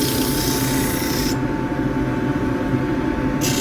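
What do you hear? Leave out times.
Juniper spatula blank being sanded against a spinning sanding disc on a woodturning lathe, over the lathe's steady hum. The sanding hiss comes in three spells.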